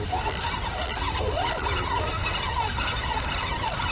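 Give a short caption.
Spinning reel being cranked to retrieve line, a faint irregular ticking over a low steady rumble.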